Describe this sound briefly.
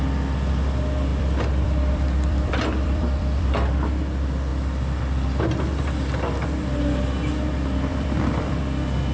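SANY hydraulic excavator's diesel engine running steadily under working load as the machine digs, with a few sharp knocks and cracks from the bucket working in soil and debris.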